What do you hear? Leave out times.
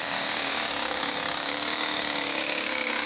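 Vintage motorcycle engine running loud and hard as the bike climbs a steep hill.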